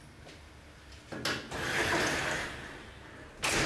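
Garage door being pulled shut: a rushing slide lasting a second or two, then a loud bang as it closes near the end.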